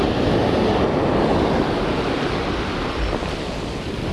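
Rough surf breaking and washing in over a dark sand-and-pebble beach: a steady rush of water.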